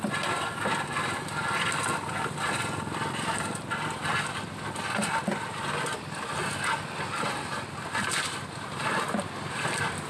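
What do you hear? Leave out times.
A netted shrimp trap being hauled by hand over the side of a small outrigger boat: water splashing and dripping from the net, with scattered knocks against the hull, over a steady low hum.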